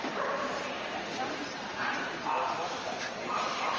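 A dog vocalizing a few times over the indistinct chatter of a crowd.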